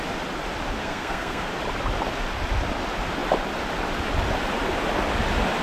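Steady hiss of small waves breaking and washing in over a shallow sand flat at the water's edge.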